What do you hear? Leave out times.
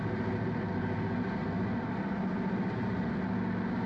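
Loud, steady drone of heavy diesel machinery running, unchanging throughout.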